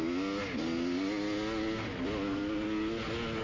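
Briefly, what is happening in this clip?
1996 Honda CR500's 491 cc two-stroke single-cylinder engine, heard from on board, revving up and down repeatedly as the dirt bike is ridden along the trail, its pitch rising and falling over and over with the throttle and gear changes.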